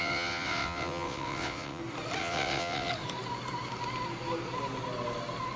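Furitek Fury FX118 1/18-scale RC crawler's brushless motor and gears whining as it crawls slowly, the pitch wavering with the throttle over a steady hum.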